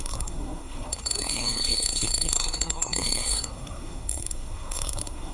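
Spinning reel ratcheting in runs of fast, high clicks while a hooked fish is played: a short run, then one of about two and a half seconds, then two short runs near the end.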